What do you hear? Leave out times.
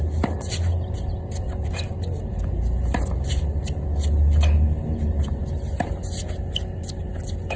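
Tennis forehands hit off a ball machine's feed.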